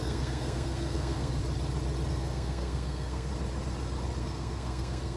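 The engine of a 1972 Century 22-foot boat running steadily underway, a low hum under a steady rushing hiss.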